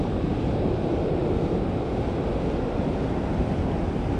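Steady rush of ocean surf breaking on the beach, mixed with wind buffeting the microphone.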